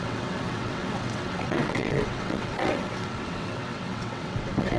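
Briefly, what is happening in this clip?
Handling noise: a few sharp knocks and clatters as the neon signs and their cords are moved and set down.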